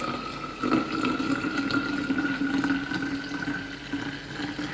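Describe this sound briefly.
Milk pouring from a steel pan into a narrow-necked vacuum flask: a steady stream of liquid whose ringing pitch rises slowly as the flask fills.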